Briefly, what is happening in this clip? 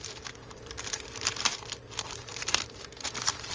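Clear plastic bag crinkling in irregular crackles as it is opened by hand and a paper decal sheet is slid out.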